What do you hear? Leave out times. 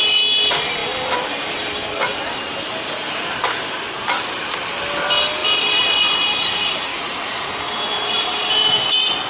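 Vehicle horns honking in short high-pitched toots.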